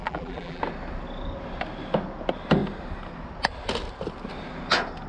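Irregular knocks, clicks and rustles of junk being shifted inside a steel dumpster as a small appliance is pulled out by its power cord, over a steady low rumble.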